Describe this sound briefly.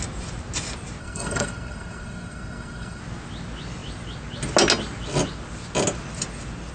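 Bolts and a nut being fitted and hand-threaded onto a metal AC bracket under a car's front end.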